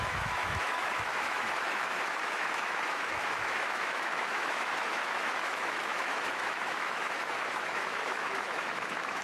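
A large auditorium audience applauding steadily, the clapping thinning and fading near the end.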